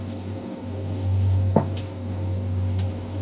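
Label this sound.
hum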